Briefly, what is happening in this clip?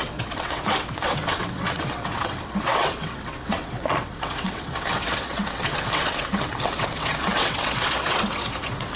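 Plastic snack packaging being handled and opened: irregular crinkling and sharp clicking.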